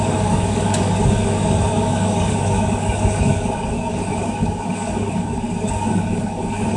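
Scharpf Victoria front-loading washing machine, Merloni-built, running its cottons 80 °C programme with the drum motor turning the laundry fast: a steady hum with a rumble beneath.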